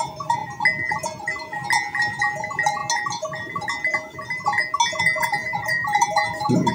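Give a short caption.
Bells on a grazing flock of sheep clanking irregularly, several bell pitches jangling together.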